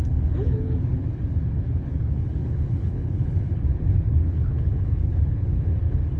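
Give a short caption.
Steady low road and tyre rumble inside the cabin of a Renault Zoe Z.E. 40 R90 electric car driving on a snow-covered road.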